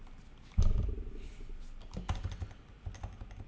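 Clicking of computer-keyboard typing, with a loud low rumble about a second in.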